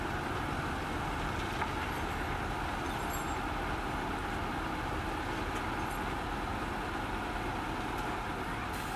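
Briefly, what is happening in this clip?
Heavy diesel road-paving machinery running steadily.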